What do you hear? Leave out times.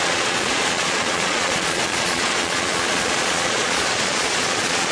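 Small mountain waterfall and its rocky creek rushing steadily: an even, unbroken sound of falling and tumbling water.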